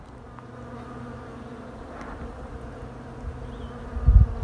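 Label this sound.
bee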